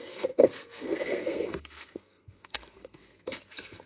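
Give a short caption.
Thick slime being kneaded, squeezed and stretched by hand, giving irregular sticky clicks and small pops of trapped air.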